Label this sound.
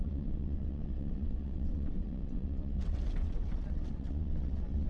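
airliner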